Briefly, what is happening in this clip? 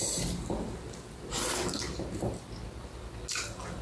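Fingers mixing rice on a stainless steel plate.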